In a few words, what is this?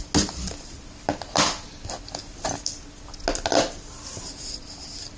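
scratchcard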